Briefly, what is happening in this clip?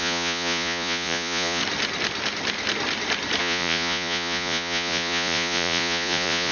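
Industrial sewing machine running steadily in fast, even stitches while sewing leather for a work boot.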